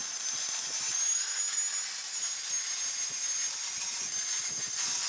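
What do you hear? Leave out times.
Angle grinder with a grinding disc grinding down weld beads on square steel tube: a loud, high, steady whine over the rasp of the disc on the metal, its pitch sagging slightly at times.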